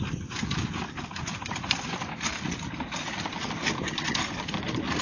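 Horse trotting in harness while pulling a four-wheeled carriage over grass: the carriage wheels give a steady rumble, with many irregular rattling clicks from the carriage and harness.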